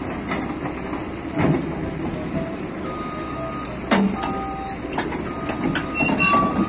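Caterpillar crawler excavator running while being loaded onto a lowboy trailer: a steady engine noise with scattered metallic clanks and short high squeaks.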